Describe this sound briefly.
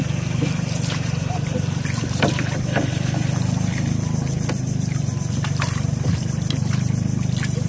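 A small outrigger canoe being paddled: the paddle dips and water trickles around the hull. Scattered knocks and clicks sound throughout.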